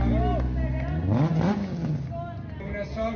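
Rally car engine running low and close by, then revved once about a second in, rising and falling again as the car drives off. Crowd chatter and a voice underneath.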